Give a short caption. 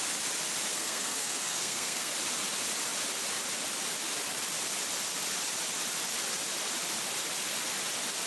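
Dry ice blaster nozzle blasting compressed air and dry ice pellets, a loud, steady, unbroken hiss with a thin high whistle over it, as it strips dried ink off a printer part.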